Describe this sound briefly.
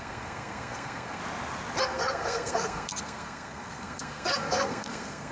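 Short animal calls, each rising and falling in pitch.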